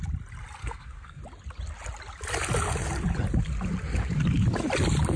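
Wind buffeting the microphone outdoors, a fluttering low rumble, with a broader hiss coming in about two and a half seconds in.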